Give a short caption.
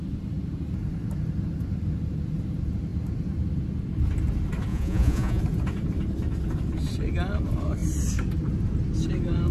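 Boeing 777 cabin noise from a window seat on landing.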